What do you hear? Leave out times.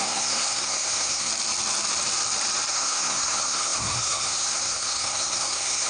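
Pua batter deep-frying in hot oil in a kadhai.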